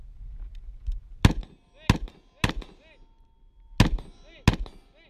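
Six rifle shots from a scoped AR-style rifle, fired in two strings of three about half a second apart, each followed shortly by the ringing ping of a steel target being hit.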